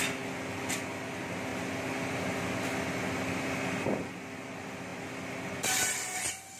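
Bamboo satay-skewer slicing and planing machine running with a steady hum. Sharp knocks of bamboo strips being handled come about half a second and half a second in, and a louder clack about five and a half seconds in. After that the machine runs quieter.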